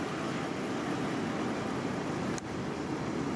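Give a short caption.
Steady rumble of semi-truck diesel engines idling.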